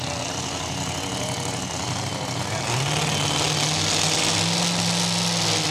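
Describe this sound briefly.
Supercharged engine of a super modified two-wheel-drive pulling truck at full throttle, its pitch climbing steadily as it pulls the sled.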